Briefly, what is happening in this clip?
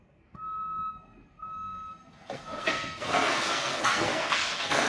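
A forklift's warning beeper sounds three short beeps.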